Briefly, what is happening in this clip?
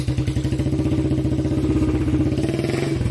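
Royal Enfield Bullet 350's single-cylinder engine running with a steady, rapid thump.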